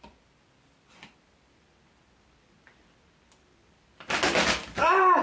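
A high-pitched woman's voice makes short wordless exclamations near the end: a breathy burst, then two rising-and-falling calls. Before that there are only a couple of faint ticks.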